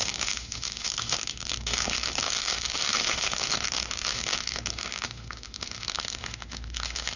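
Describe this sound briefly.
Foil and cellophane candy wrappers crinkling and tearing as chocolates are unwrapped by hand, in long spells of rustling broken by a few short pauses.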